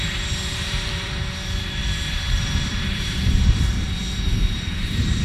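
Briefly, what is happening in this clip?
Large-scale Hughes MD500D radio-controlled helicopter flying low past: a steady high whine over the chop of its rotor blades, swelling and fading as it passes close several times.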